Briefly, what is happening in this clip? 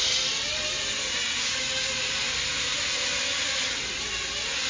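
Tiny nano quadcopter's motors and propellers buzzing steadily, with a whine that rises and falls as the throttle changes, dropping away briefly a couple of times. A few sharp knocks stand out over the buzz.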